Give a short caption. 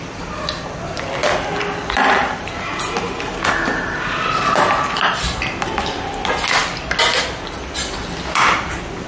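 Sharp irregular knocks and clinks of a plastic hand air pump being banged against a plate and a spoon.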